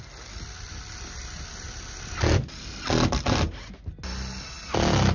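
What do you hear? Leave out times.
Makita cordless drill driving screws through the plastic hookup inlet housing into the van's side panel.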